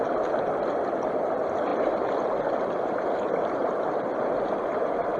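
Creek water running steadily over a rocky streambed, an even rushing that holds at one level.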